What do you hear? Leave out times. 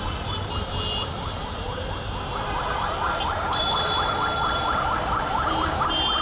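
City road traffic noise.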